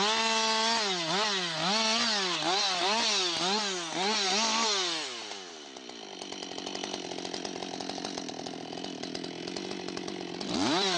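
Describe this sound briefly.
Husqvarna 560 XP two-stroke chainsaw limbing a felled tree.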